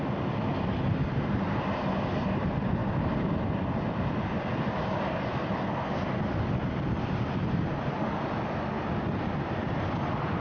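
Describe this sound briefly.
An Airbus A320's twin jet engines running at taxi power as the airliner taxis.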